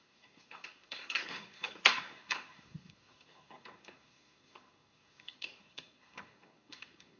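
A run of sharp clicks and knocks as a door is opened, loudest about one and a half seconds in, followed by a few lighter scattered clicks.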